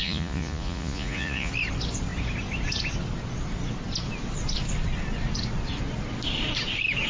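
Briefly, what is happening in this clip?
Wild birds calling, with many short chirps and trills scattered through, over a steady low rumble.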